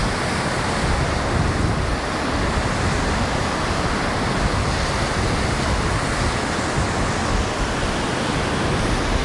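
Rough ocean surf breaking below the pier, mixed with wind rushing over the microphone: a loud, steady, even wash of noise with a heavy low rumble.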